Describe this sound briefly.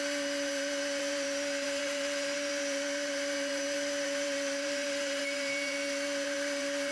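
CNC milling machine cutting wood with an 8 mm end mill on a finishing pass.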